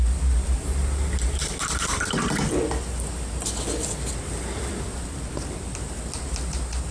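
Light clicks and taps of a small paintbrush: a quick flurry with some rustling about two seconds in, then scattered single clicks as the brush is wiped on a cloth and dabbed into the pans of a watercolour box.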